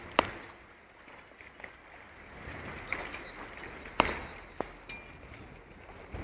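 Harbour ambience of choppy water and wind on the microphone, a steady rushing noise broken by three or four sharp knocks: one about half a second in, two close together past the middle, and a softer one near the end.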